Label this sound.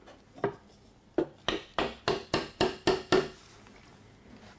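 hammer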